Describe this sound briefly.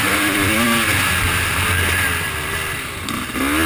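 Off-road trail vehicle's engine revving up and down continually as it rides over rough ground, with clattering from the machine.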